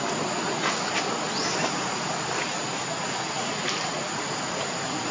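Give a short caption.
Steady outdoor ambience: a thin, high insect drone over an even hiss, with a couple of short rising chirps and a few faint clicks.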